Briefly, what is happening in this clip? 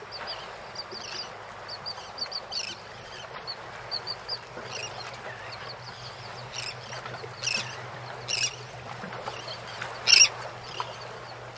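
Birds calling.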